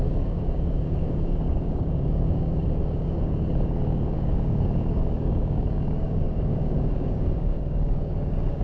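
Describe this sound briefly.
Motorcycle engine running steadily at cruising speed, with wind and road noise.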